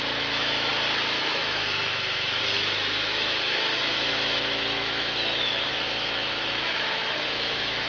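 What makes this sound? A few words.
generator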